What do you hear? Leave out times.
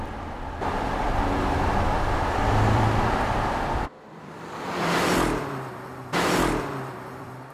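Mercedes-Benz GLC Coupe driving.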